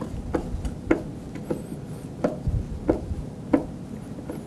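Phillips screwdriver turning a screw into plastic, with a faint click or creak at each turn of the wrist, about six in a row roughly every half second.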